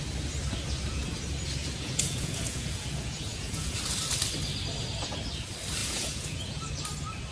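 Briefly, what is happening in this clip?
Outdoor ambience: scattered bird chirps over a low steady rumble.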